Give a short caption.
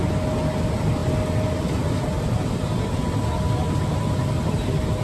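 Potato-handling machinery and conveyor belts running with a steady, loud low rumble and a steady tone.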